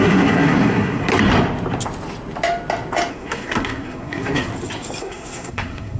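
Barred metal cell gate sliding along and shutting with a clang about one and a half seconds in, followed by a series of lighter clicks and rattles of keys working the lock.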